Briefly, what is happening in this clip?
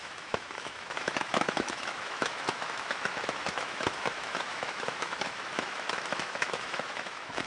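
Heavy rain pouring down, a dense patter with many sharp individual drop hits close by; its sound shifts a few times as the scene changes.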